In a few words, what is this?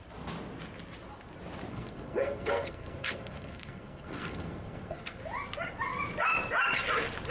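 dog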